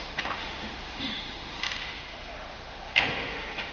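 Mobile phone keys being pressed by hand: a handful of short, irregular clicks, the clearest about three seconds in.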